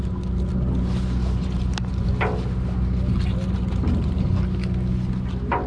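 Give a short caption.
Fishing boat's engine running with a steady low drone. Scattered short clicks and knocks from tackle and handling on deck sound over it, along with distant voices.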